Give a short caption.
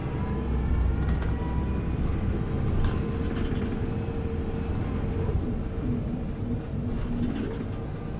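Scania OmniLink city bus running along.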